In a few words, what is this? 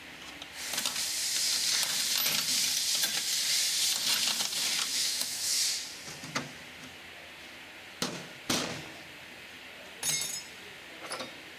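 compressed air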